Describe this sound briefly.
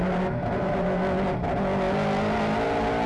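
Turbocharged four-cylinder engine of a hill-climb car driven hard, recorded onboard. It revs up through the gears.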